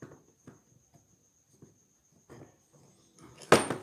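Motorcycle roller chain and a wooden clamp bar with metal pins being handled and positioned on a plywood board: scattered light clicks and knocks, then a louder clack near the end.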